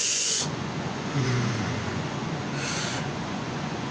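A short, loud puff of breath hissing on the phone's microphone, then a low hum from a man's voice that falls in pitch about one and a half seconds in.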